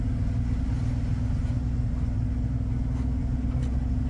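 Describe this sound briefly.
A goods truck's diesel engine running as it drives, heard from inside the cab: a steady drone with road rumble.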